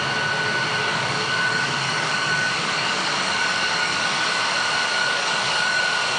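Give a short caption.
F-22 Raptor's twin Pratt & Whitney F119 turbofan engines running at taxi power: a steady jet rush with a high turbine whine.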